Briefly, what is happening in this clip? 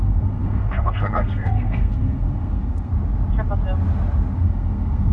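Steady low engine and road rumble inside the cabin of a moving car.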